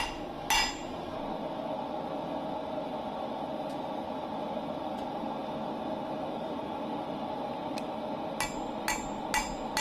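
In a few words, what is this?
hammer on anvil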